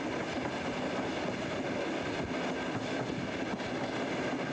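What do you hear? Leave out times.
Steady rumble and rattle of a passenger train running at speed, heard from a coach window: wheels on the rails with clickety-clack from the rail joints over a steady hum.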